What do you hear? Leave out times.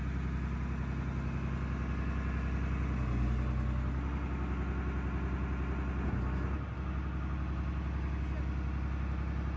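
Engine of a mobile car crusher running steadily to power its hydraulics, its tone shifting a few times as the load changes.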